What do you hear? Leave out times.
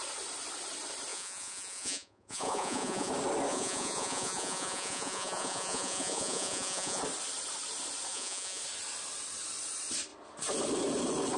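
Langmuir Crossfire plasma table's torch cutting 18-gauge sheet metal at 70 inches per minute: a loud, steady rushing hiss of the arc and air.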